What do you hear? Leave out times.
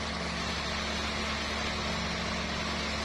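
Sawmill band saw running and cutting through a trembesi (rain tree) log: a steady, loud machine drone with a low hum.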